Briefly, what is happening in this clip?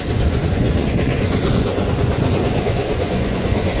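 Steam locomotive hauling a passenger train along the line, its exhaust beats mixed with the rumble of the train on the track.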